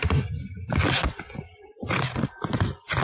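Handling noise on a Toshiba NB505 netbook's built-in microphone as the netbook is moved: about five loud, crackling rubs and knocks, the first and loudest at the start.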